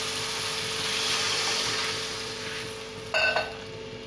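Tomato masala sizzling in a kadai as water is poured in. The sizzle swells, then dies down over the next couple of seconds. About three seconds in there is one sharp metallic clink, typical of a spatula striking the pan.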